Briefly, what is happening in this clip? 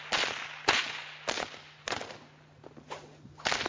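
A Shaolin whip swung and cracked again and again, each sharp crack often led in by a swish.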